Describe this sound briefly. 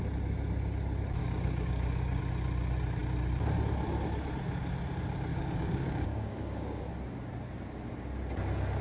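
Heavy truck's diesel engine running at low revs, loud and steady, with the level and tone changing abruptly several times.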